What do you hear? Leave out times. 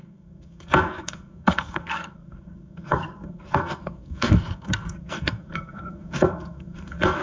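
Kitchen knife chopping vegetables on a cutting board.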